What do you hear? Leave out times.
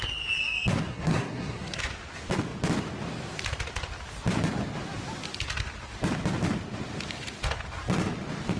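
Aerial fireworks bursting in a rapid, irregular run of sharp bangs.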